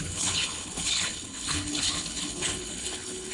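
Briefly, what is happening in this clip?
Spice-coated elephant foot yam slices being handled and turned in a stainless steel bowl: about six light, irregular taps and clicks of the slices and fingers against the steel.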